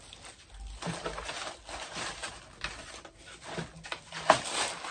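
Hands handling packaged food products and packaging, making irregular rustles and soft knocks, with one sharp click or knock about four and a half seconds in.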